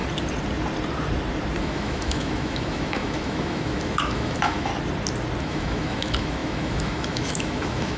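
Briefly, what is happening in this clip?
A person eating with chopsticks: soft chewing.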